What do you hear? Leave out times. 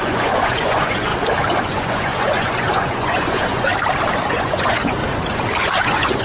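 Shallow water trickling and gurgling.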